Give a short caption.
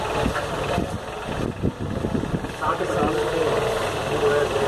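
Busy market background: indistinct overlapping voices over a steady low hum.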